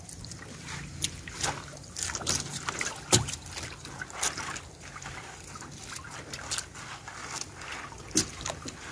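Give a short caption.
Fishing net being hauled by hand over the side of a small boat: faint dripping and sloshing of water, with many scattered light clicks and knocks.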